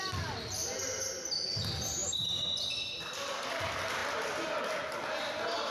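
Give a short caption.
A basketball being bounced and dribbled on a wooden sports-hall court, in a run of short thumps, with players' voices calling out over it, all echoing in the large hall.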